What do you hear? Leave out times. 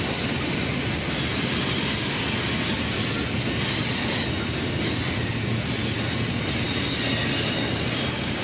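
Freight train of tank cars rolling past, with a steady rumble of wheels and clatter over the rail joints.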